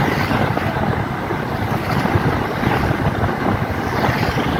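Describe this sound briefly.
Wind rushing over the microphone of a moving motor scooter, with the scooter's engine and tyre noise running steadily underneath.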